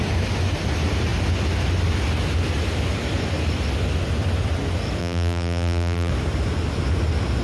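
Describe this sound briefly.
Steady outdoor rushing noise with a low rumble.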